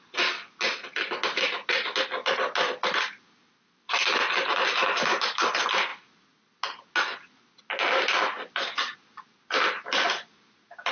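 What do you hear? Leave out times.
A pen blade (precision craft knife) carving into a dried, brittle wafer paper mache pumpkin shell.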